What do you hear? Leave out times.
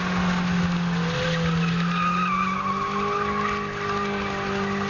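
Honda Civic hatchback doing donuts: engine held at high revs while the spinning tyres squeal on the asphalt.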